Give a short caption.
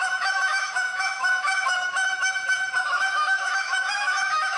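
A goose call blown into a microphone in a contest routine.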